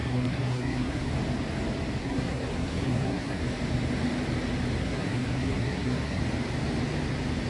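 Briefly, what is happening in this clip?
Steady low machinery hum and rumble filling a large factory hall, with no distinct knocks or events.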